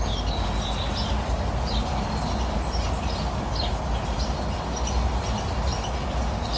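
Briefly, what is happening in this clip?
Outdoor ambience of small birds chirping and twittering on and off, over a steady low background rumble.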